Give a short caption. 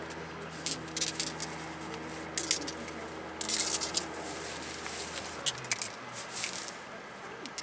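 Small metal brake parts and tools handled on a cloth: scattered light clinks, scrapes and rustles at an uneven pace.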